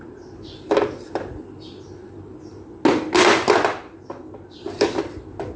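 Hard plastic toy truck knocking and clattering on a tiled floor as it is handled and tipped over, with a few separate knocks and the loudest burst of clatter about three and a half seconds in.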